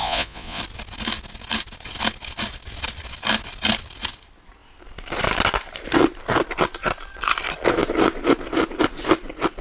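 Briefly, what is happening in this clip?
Close-miked crunching of soft frosty ice being chewed, a dense rapid crackle.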